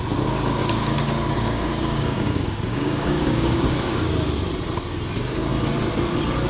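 Motorcycle engine running steadily while riding along at a cruise, its pitch wavering a little.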